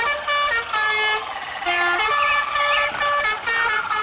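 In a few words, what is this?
vehicle horn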